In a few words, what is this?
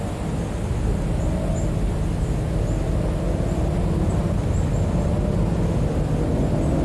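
wind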